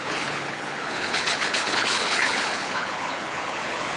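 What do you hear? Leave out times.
An articulated city bus driving past close by, its engine and tyres over steady street traffic noise.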